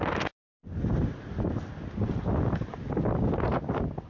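Strong wind buffeting the microphone in uneven gusts, a deep rumbling noise, broken by a brief dead silence about half a second in where the recording cuts.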